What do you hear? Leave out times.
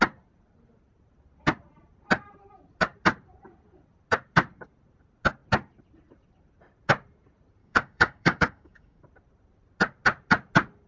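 Chisel being struck by a mallet, chopping the waste out of the slot for a bridle joint in a small wooden block.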